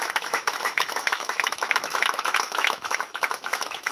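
A small crowd applauding, many hands clapping irregularly and steadily.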